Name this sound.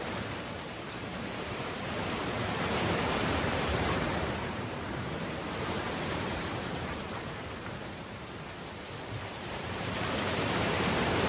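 rain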